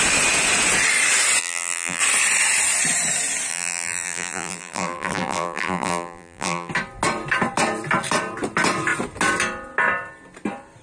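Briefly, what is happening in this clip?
Angle grinder cutting metal.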